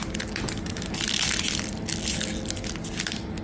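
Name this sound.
card pack wrapper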